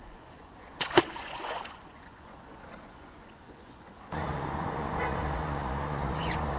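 A short splash about a second in as a released largemouth bass drops back into the water. About four seconds in, a motor on the boat starts up and runs with a steady hum.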